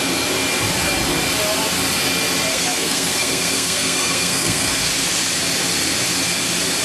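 Fadal 4020HT vertical machining center running a dry-run program with its spindle turning and no cutting: a steady whir and hiss with a faint, constant high whine.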